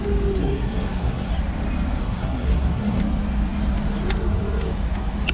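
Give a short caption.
Steady low rumble of a scooter rolling over city asphalt, mixed with street traffic as a car drives close alongside. A few light clicks are scattered through it.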